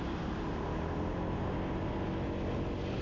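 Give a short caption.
Motor scooter running under way, with a steady rumble of engine, wind and road noise. A thin high whine holds steady.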